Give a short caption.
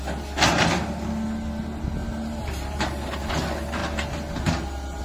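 Cat 320C excavator's diesel engine running steadily while the machine digs, with a steady hum over the drone and repeated sharp clanks and scrapes from the bucket working soil and stones.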